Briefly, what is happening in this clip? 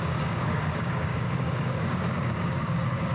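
Tractor's diesel engine running steadily at an even pitch.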